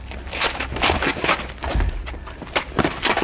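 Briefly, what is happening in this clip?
Bare-knuckle boxers trading punches with taped hands: an irregular run of sharp slaps and knocks of fists on skin and shuffling feet.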